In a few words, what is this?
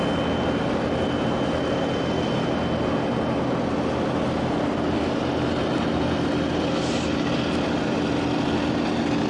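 ship engine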